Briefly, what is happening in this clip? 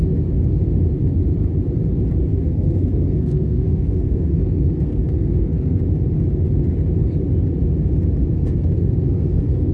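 Steady low rumble of airliner cabin noise in flight, heard from inside the cabin at a window seat.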